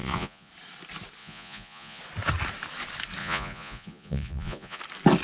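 Rustling and crinkling of nylon down jackets and bedding as people shift around, with scattered knocks from the handheld camera being moved and one louder knock near the end.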